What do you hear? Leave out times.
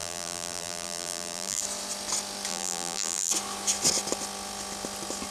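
Steady electrical hum of a homemade solar MPPT charge controller running while it charges the battery, several steady tones with the deepest the strongest.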